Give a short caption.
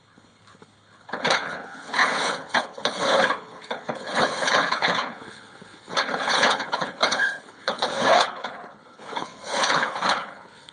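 Steel cattle head gate being worked by its top lever, the panels and latch clanking and rattling in repeated irregular bursts.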